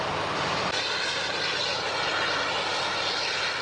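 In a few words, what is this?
aircraft engine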